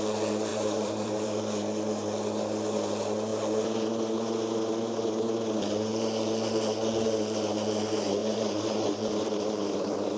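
Stiga battery lawn mower running as it cuts grass: the electric motor and spinning blade make a steady hum with a hiss of cut grass over it.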